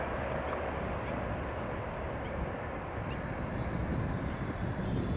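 Rajdhani Express LHB coaches rolling away along the track: a steady rumble of wheels on rails that eases off slightly as the rear of the train recedes.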